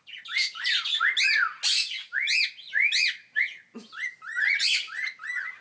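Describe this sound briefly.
Cockatiel chirping in quick runs of short up-and-down notes, with a few louder, harsher squawks among them.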